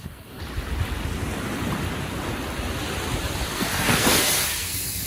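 Small ocean waves lapping onto a beach. The hiss of surf builds from about half a second in and is loudest as a wave breaks and washes up the shore just past three and a half seconds in, then eases.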